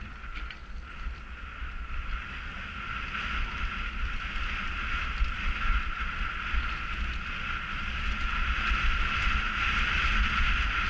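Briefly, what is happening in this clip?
Wind buffeting the microphone and a mountain bike rattling over a dirt and gravel trail at speed on a downhill run.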